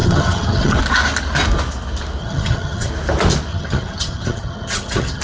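A few scattered light knocks and rustles, the handling noise of someone moving about, over a low steady hum.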